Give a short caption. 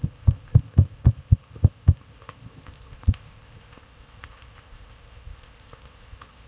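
Dull knocks and thumps over a low rumble with faint crackling, as heard through an underwater camera on a freedive.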